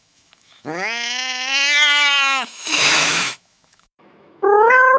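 A cat's long drawn-out yowl that rises slightly and holds, cut off by a short hiss, then, after a pause, one brief meow that rises in pitch.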